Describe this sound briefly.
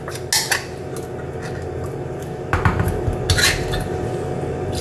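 Scattered clinks and knocks of a knife and ceramic plate as canned Vienna sausages are cut into pieces, over a faint steady hum.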